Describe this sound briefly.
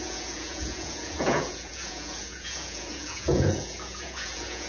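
Bathroom sink tap running steadily, water falling into the basin.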